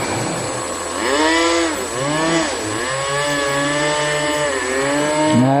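Radio-controlled airboat's motor and air propeller running on the water. The pitch rises and falls a few times in the first half as the throttle is worked, then holds steady.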